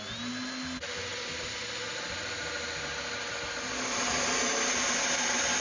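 Cordless drill running a 1-inch bit, boring into the wooden edge of a door to make the deadbolt's bolt hole. The steady cutting noise gets louder about four seconds in as the bit bites deeper.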